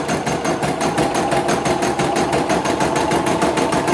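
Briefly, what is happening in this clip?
CNY E960 computerized embroidery machine stitching a design in embroidery mode.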